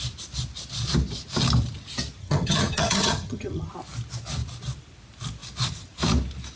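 Kitchen knife sawing through the tough skin of a whole pineapple on a wooden cutting board, cutting off its ends: a series of uneven rasping strokes, the loudest about two and a half seconds in.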